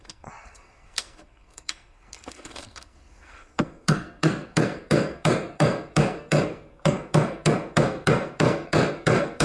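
A hammer striking a stiff metal scraper wedged into the seam of a plastic battery case, driving the blade in to split the glued lid off. It begins with a few light clicks and scrapes of the blade along the seam. About three and a half seconds in, a run of about twenty sharp, ringing hammer blows follows at roughly three a second, with a brief pause partway through.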